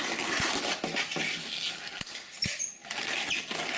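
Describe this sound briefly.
Latex twisting balloons squeaking and rubbing against each other as a long yellow balloon is wrapped and twisted around inflated balloons. The rubbery squeaks and crackles run continuously.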